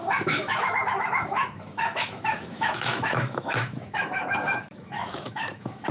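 Pine blocks and a metal speed square set down on a wooden tabletop: three sharp knocks a little past the middle and two more near the end. An animal calls on and off in the background.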